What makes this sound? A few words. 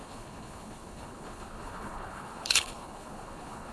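camera shutter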